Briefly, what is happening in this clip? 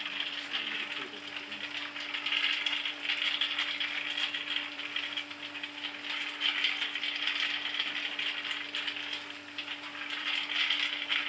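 Cashew nuts tumbling and rattling against the inside of a rotating stainless-steel coating pan, over a steady hum from the machine.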